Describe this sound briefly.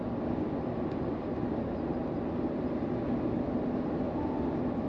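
Steady road and engine noise of a Mahindra Thar driving at highway speed.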